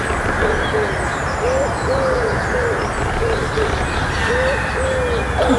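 A run of soft animal calls: short notes that rise and fall in pitch, about two a second, over a steady outdoor hiss.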